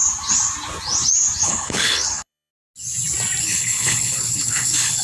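A bird chirping over and over, quick high falling chirps about three a second; after a brief dead gap the sound switches to a steady, high-pitched insect drone.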